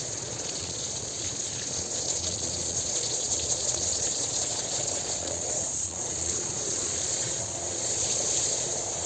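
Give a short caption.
A stream of water splashing steadily onto a soaked shag rug and tile floor, rinsing out soap foam.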